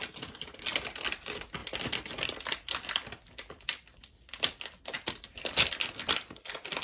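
Plastic wrapper of a trading-card pack crinkling and rustling in the hands as it is worked open, in quick irregular crackles.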